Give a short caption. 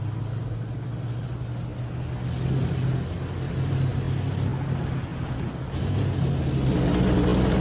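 Car engines running as vehicles drive by at night, with a steady low hum.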